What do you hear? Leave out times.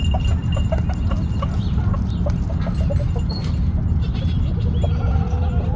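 A flock of backyard chickens clucking and calling as they peck at scratch.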